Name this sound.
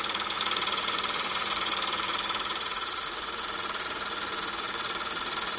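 noise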